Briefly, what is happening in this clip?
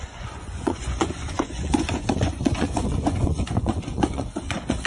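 A plastic sled dragged by a rope over wooden steps and a brick path, scraping and knocking irregularly.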